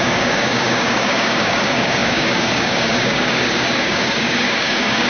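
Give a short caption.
Boeing 777 jet engines running at low taxi power.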